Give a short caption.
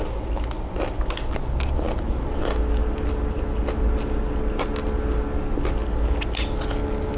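Close-up eating sounds: crunchy bites and chewing of crispy fried food, with scattered sharp crackles.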